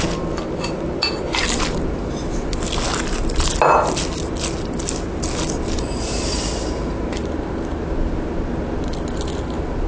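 Raw ground meat being scraped off a plate into a glass mixing bowl and worked with a wooden spatula: soft squishing with a series of knocks and clinks against the glass, the loudest a sharp ringing clink about three and a half seconds in. A short hiss follows a few seconds later.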